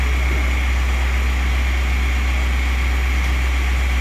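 Loud, steady low mechanical drone of running machinery, with a faint steady high whine.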